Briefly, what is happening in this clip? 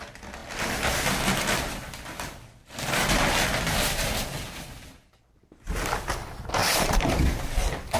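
Thin mulmul cotton saree fabric rustling as it is handled, unfolded and spread out, in three separate bursts of soft rustling.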